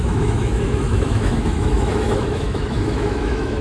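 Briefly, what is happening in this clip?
Double-stack container well cars of a freight train rolling past: a steady, loud rumble of steel wheels on the rails.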